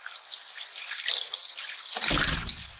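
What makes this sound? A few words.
bird bathing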